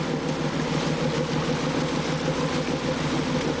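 Boat's motor running steadily at low speed, with water churning and splashing in the wake behind the boat.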